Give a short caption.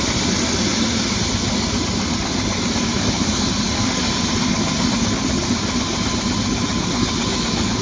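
Medical helicopter's turbine engine and main rotor running steadily on the ground ahead of lift-off, with a thin, high, steady turbine whine over the rotor noise.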